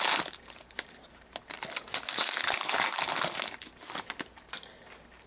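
Wrapper of a 2011-12 SP Authentic hockey card pack crinkling and tearing as it is opened by hand. There is a short burst at the start and a longer stretch of crackling from about a second in, then a few small crinkles.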